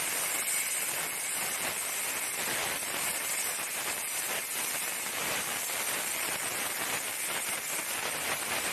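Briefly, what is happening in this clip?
CNC plasma cutter's arc cutting through steel plate: a steady loud hiss with fine crackling.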